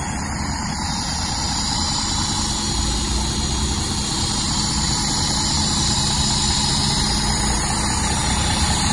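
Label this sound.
truck engine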